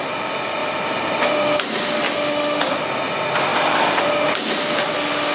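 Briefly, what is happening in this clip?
Hydraulic CNC tube-punching machine running, a steady machine hum with repeated punch strokes as its twin rectangular punch perforates metal box-section tube.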